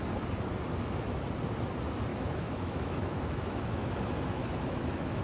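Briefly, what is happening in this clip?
River water rushing through rapids: a steady, even rush of water noise.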